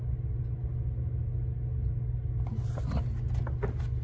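Paper rustling and a few light clicks from about two and a half seconds in as a coloring book's page is turned, over a steady low hum.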